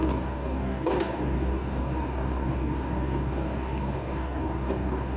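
Sanyo G-2607H portable stereo's speaker giving a steady low hum and faint hiss between radio speech, with a sharp click near the start and a couple more about a second in as its control knobs are handled.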